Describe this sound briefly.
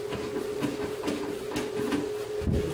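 Light clicks and taps from a screwdriver hand-driving a Phillips screw into a particleboard bookcase panel and from the panel being handled.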